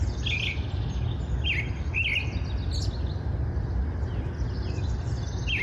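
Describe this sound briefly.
American robin singing.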